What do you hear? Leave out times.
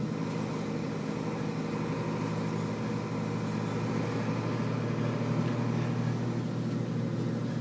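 Cabin sound of a 1998 Nova Bus LFS under way: its Detroit Diesel Series 40 inline-six diesel drones steadily, mixed with road noise. The drone swells a little a few times.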